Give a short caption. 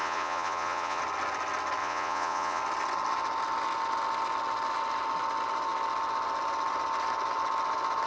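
Hy-Gain CD-45II antenna rotator's motor and gearbox running with a steady whine.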